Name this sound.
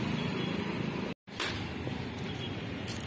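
traffic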